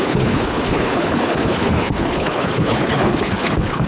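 River riffle rushing and splashing around the pontoons of a small pontoon boat, with wind on the microphone and scattered short knocks and slaps.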